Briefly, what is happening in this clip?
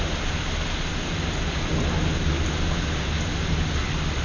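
Steady rain falling, with a low rumble of thunder rolling through and a few sharp ticks of single drops.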